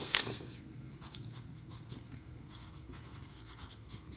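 A yellow wooden pencil writing on paper: faint, short scratching strokes, with a couple of slightly louder taps near the start as the point touches down.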